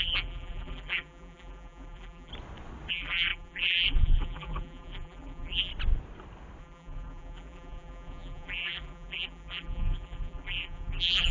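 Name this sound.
starling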